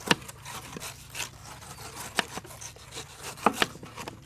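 Knives cutting into a peeled fresh pineapple, carving out the eyes: irregular crisp cuts and scrapes, with a few sharper knocks.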